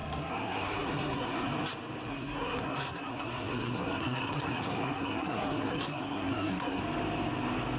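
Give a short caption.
John Deere 6150R tractor's six-cylinder diesel engine and drivetrain heard from inside the cab while accelerating hard on the road, with whines rising in pitch as road speed climbs towards 43 km/h. The steady drone gets gradually louder.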